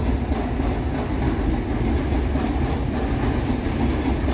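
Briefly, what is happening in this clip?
Train passing on nearby tracks.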